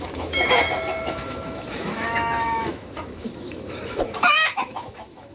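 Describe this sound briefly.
Chickens of mixed breeds clucking in a coop.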